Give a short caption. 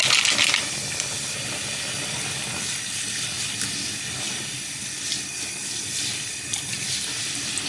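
Food sizzling and frying in a pan, a steady crackling hiss heard in several short segments.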